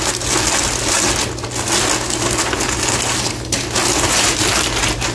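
Packaging crinkling and rustling in irregular bursts as it is handled and pulled open by hand.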